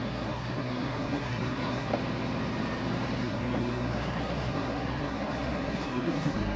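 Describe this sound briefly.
Scania truck's diesel engine and drivetrain heard from inside the cab, running steadily at low speed, with a faint gliding whine and scattered clicks and rattles.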